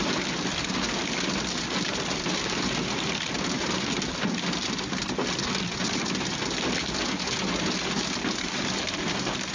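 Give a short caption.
Hail and heavy rain pelting standing water and wet ground.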